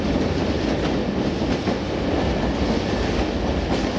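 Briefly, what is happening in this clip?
Train running along jointed track: a steady rumble of wheels on rail with clickety-clack over the rail joints.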